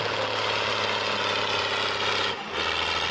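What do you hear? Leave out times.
Vintage farm tractor engine running hard while pulling a weight sled, with a steady engine note.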